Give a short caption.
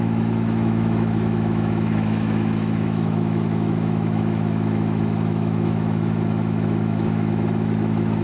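Compact diesel farm tractor engine running under way.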